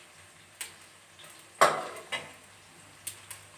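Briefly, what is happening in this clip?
Chopped onions frying in oil in an aluminium karahi, sizzling with scattered sharp ticks as they brown.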